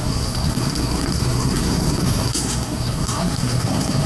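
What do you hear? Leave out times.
Bonfire of a burning wreath and camp chair burning steadily, with a low rush and scattered sharp pops and crackles. A steady high insect trill runs behind it.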